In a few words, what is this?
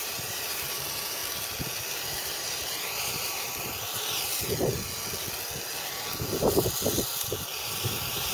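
blowtorch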